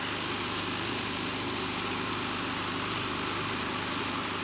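Small vibratory bowl tumbler running, its load of media churning and rattling in the bowl over a steady electric-motor hum. Loud and even throughout.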